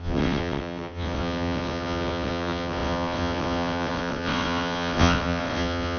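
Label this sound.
car engine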